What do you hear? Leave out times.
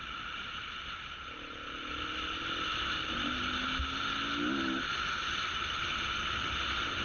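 Beta 350 enduro motorcycle's four-stroke single-cylinder engine running under throttle off-road, its note rising and falling with the revs, over a steady rush of wind.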